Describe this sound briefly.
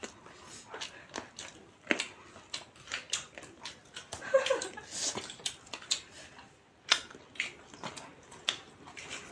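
A person chewing food close to the microphone: irregular wet mouth clicks and smacks.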